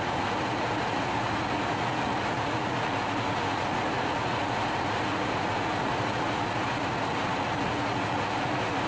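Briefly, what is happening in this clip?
2001 Carrier 5-ton central air conditioner running steadily: a constant hum from the unit with its fan's rushing noise, unchanging throughout.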